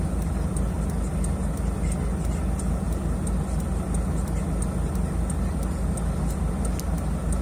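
Mercedes Sprinter van's engine idling steadily with an even low pulse, heard from inside the cab, with faint regular ticking about three times a second.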